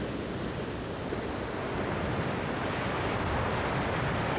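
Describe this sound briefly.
Ocean surf breaking and washing over rocks, with wind buffeting the microphone.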